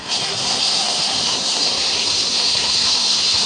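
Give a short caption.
Plastic bag cold-cutting machine running, its cutter clacking in a rapid, even rhythm.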